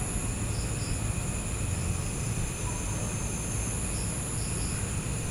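Evening insect chorus: crickets trilling in several steady high tones over a low, constant rumble, with a few short high chirps scattered through.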